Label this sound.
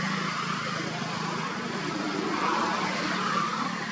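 background noise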